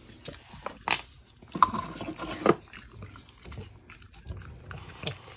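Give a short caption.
A French bulldog chewing a dog treat and nosing after a piece of it on the floor: scattered short crunching and mouth sounds.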